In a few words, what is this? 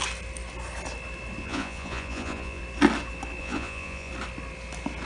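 chewing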